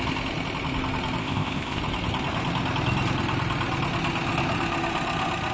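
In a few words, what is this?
diesel engine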